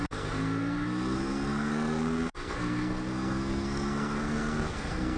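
Aprilia RS457's parallel-twin engine breathing through a full-system aftermarket exhaust while accelerating through the gears: the note climbs steadily, cuts out for an instant and drops with an upshift about half a second in and again about two and a half seconds in, then climbs again and shifts once more near the end.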